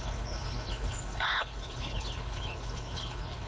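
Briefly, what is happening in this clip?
Low steady rumble of an EMD GP38-2 diesel locomotive's engine running as it approaches slowly.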